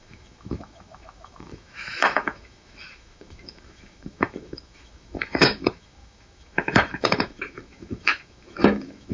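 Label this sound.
handling noise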